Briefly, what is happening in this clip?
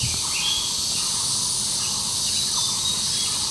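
Forest ambience: a steady high insect drone with a few faint, short bird chirps.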